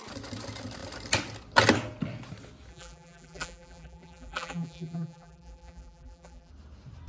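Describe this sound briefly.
Scattered clicks and knocks of hands handling nylon webbing and a plastic ladder lock at a sewing table.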